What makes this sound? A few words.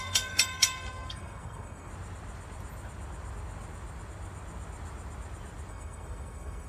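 crossing bell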